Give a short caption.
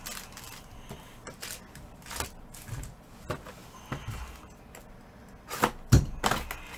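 Trading card packs and boxes being opened by hand: wrappers tearing and crinkling, with scattered light knocks and clicks.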